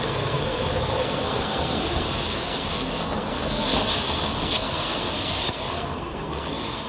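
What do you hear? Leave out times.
Purple smoke grenade burning with a steady rushing hiss.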